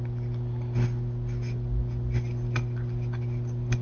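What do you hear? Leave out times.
Small irregular clicks and scratches as fingers fit a brass part of a puppet's eyeball mechanism into a carved wooden head, over a steady low hum.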